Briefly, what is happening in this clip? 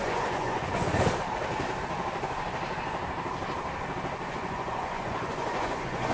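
Indian Railways passenger train running at speed, heard from the side of a moving coach: a steady loud rush of wheel-on-rail noise. Now and then there is a sharper clack as the wheels pass over rail joints.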